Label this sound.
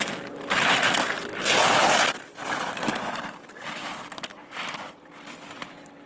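skis on snow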